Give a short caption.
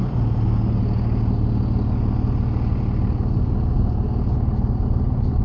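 Dodge pickup truck's engine running with a loud steady rumble and revved up and let back down several times.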